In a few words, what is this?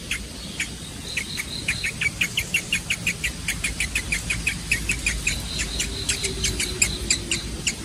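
insects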